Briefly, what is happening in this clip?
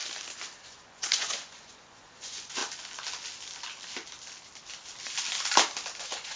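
Clear plastic shrink wrap being torn and peeled off a stack of skateboard decks: continuous crinkling and crackling, with a few sharp snaps as the film pulls free.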